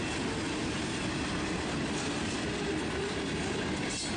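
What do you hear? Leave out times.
Cars of a Canadian National manifest freight train (boxcars, tank cars and a covered hopper) rolling past at a steady speed. Their steel wheels make a continuous, even, loud rumble on the rails.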